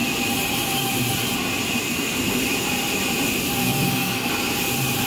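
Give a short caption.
Large vertical band saw running while a wooden plank is fed through it: a steady, even cutting noise with a high hiss.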